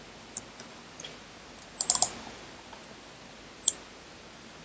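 Scattered clicks of a computer keyboard and mouse, with a quick run of four keystrokes about two seconds in, over near silence.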